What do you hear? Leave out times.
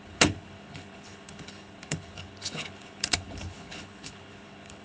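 Plastic building bricks clicking and snapping together as fingers press them onto plates, in irregular clicks with a few sharper snaps, over a faint steady hum.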